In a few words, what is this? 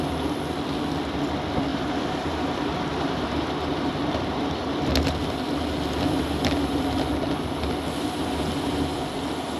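wind noise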